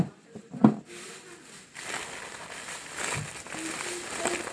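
Clear plastic wrap and clear tape being handled to tape up a wrapped snack tray: a steady crinkly rustle that begins about two seconds in, after a couple of short vocal sounds.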